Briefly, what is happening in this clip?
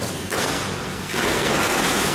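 Plastic wrapping film and cardboard packaging rustling and crinkling in surges as they are pulled and torn off a frame machine bench.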